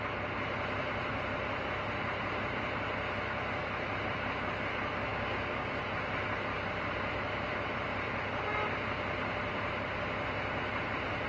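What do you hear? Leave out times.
Steady mechanical drone: a constant hum under an even hiss, unchanging throughout.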